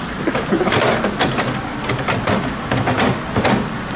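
A string of irregular sharp knocks and clicks, about eight in four seconds, the loudest about a second in.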